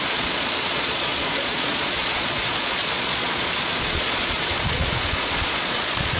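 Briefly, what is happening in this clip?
Small waterfall pouring into a rock pool: a steady rushing hiss of falling water.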